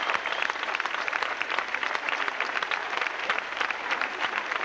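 Audience applauding: many hands clapping in a steady, dense stream.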